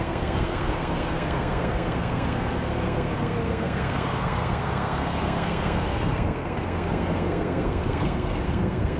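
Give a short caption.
A moped's small engine running steadily at cruising speed, heard from the rider's seat with wind and road noise rushing over the microphone.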